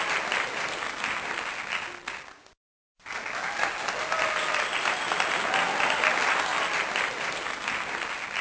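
Crowd applauding, dense clapping with some cheering. It fades and cuts off about two and a half seconds in, then the same applause starts again half a second later and fades out near the end.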